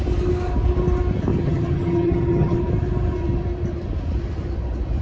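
Loaded CSX stone hopper cars rolling past with a steady low rumble of wheels on rail. A steady ringing tone sits over the rumble and fades out about four seconds in.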